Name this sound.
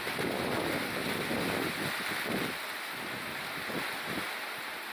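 rain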